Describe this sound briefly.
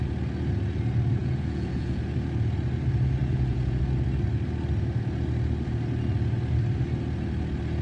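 Steady low rumble heard from inside a stopped car while a freight train of tank cars and gondolas rolls past, with no distinct wheel clicks or horn.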